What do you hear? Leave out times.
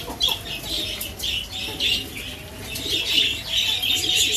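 Pigeons cooing in a loft.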